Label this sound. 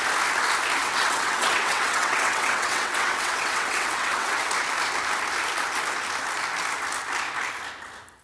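applause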